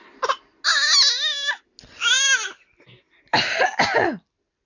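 A baby and an adult trading short coughs back and forth: about five brief coughing sounds, several of them coming out as high, squeaky voiced coughs from the infant.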